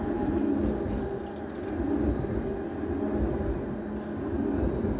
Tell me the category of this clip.
Sound effects > Vehicles